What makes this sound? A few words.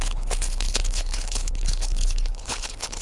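book pages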